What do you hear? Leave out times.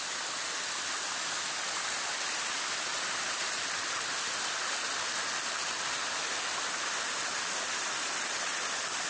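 Rocky mountain river running high after heavy rain, its white water rushing and churning over boulders in a loud, steady rush.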